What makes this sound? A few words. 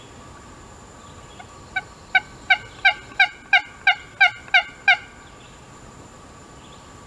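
turkey call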